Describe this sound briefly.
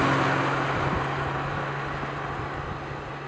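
Jeep Gladiator Mojave pickup driving past on a paved road.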